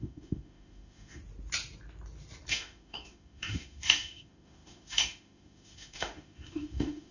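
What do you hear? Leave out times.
Knife peeling and slicing a crisp guava.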